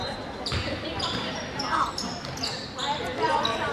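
Basketball game sounds on a hardwood gym floor: a ball bouncing, short high sneaker squeaks and the voices of players and spectators, all echoing in the large gym.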